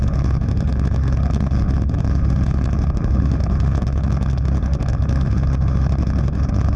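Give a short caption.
Motorcycle engine running steadily at cruising speed on a gravel road, its low drone unbroken, with wind and road rush over it.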